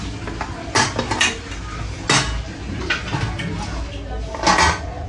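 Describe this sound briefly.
Old brass kitchen utensils being handled, giving about ten sharp metallic knocks and clinks at uneven intervals.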